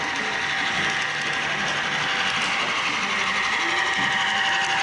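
HO scale GP38-2 model locomotive running along the track, its motor and gearing whirring steadily.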